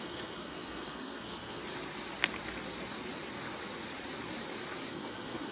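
Insects, crickets among them, chirping steadily with a faint pulsing note, and one sharp click about two seconds in.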